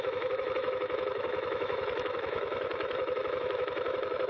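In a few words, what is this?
motorcycle engine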